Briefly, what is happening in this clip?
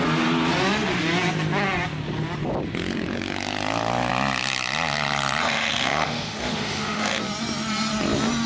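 Motocross dirt bike engines revving up and down as the bikes ride around a dirt track, with several engines overlapping at times.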